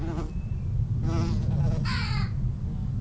Soundscapes > Nature
Bees on lavender in the summer
The recorder was placed next to a row of lavender in a sunny garden on a hot day. Bees coming and going and the low rumble of a distant aeroplane can be heard.
bee, bees, buzzing, field-recording, garden, lavender, summer